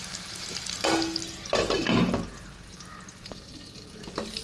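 Masala-coated chicken pieces frying in oil in a pan, a faint sizzle. A spatula stirs and knocks against the pan three times between about one and two seconds in.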